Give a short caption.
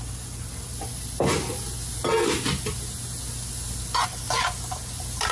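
Metal tongs tossing sliced onions, mushrooms and garlic in a frying pan, clinking and scraping against the pan several times, over a light sizzle of the vegetables sautéing.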